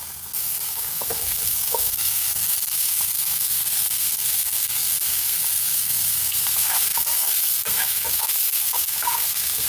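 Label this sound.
frying pan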